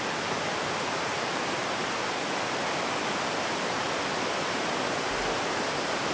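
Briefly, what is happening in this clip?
Breitach mountain river rushing over rocks in white water.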